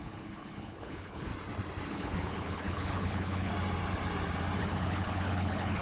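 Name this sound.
dump truck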